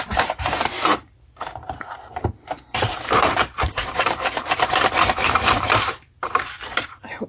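A foam ink applicator loaded with walnut-stain distress ink is rubbed in quick back-and-forth strokes along the score lines of a manila file folder, giving a dry scratchy scrubbing on the card. There are a couple of short pauses as it is lifted and moved to the next line.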